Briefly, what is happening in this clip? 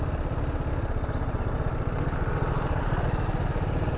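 Single-cylinder sport motorcycle engine running steadily at low revs, with no revving, heard from a helmet-mounted microphone.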